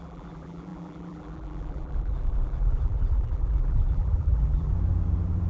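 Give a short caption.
Electric RC model plane's motor and propeller buzzing as it flies overhead.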